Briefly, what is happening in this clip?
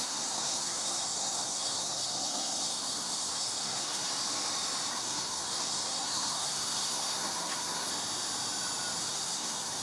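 A steady, high-pitched insect chorus fills the air.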